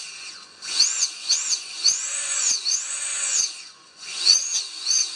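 Armattan Oomph Titan 2306 2450KV brushless motors spinning with no propellers, whining up and falling back in pitch as the throttle is blipped, about eight rises and falls, two of them held a little longer in the middle. The motors respond to throttle cleanly and sound okay on this bench test.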